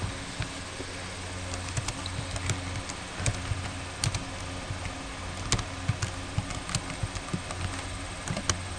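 Typing on a computer keyboard: irregular key clicks in short runs, over a steady low hum.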